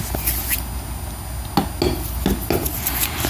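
A few light, sharp clicks and taps of handling noise over quiet room tone, most of them in the second half.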